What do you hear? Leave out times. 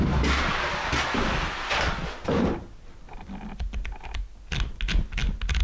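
Thuds, knocks and clicks of someone moving about a small log-walled room: footsteps on wooden floorboards with a stretch of rustling.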